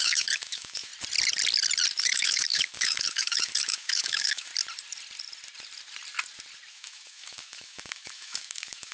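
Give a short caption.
Small plastic LEGO pieces being handled and fitted together.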